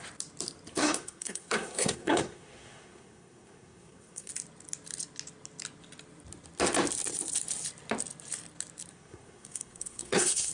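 Garlic cloves being broken from the bulb and peeled by hand, their dry papery skins crackling and tearing in short bursts, with a few sharper knocks of a knife on the cutting board near the end.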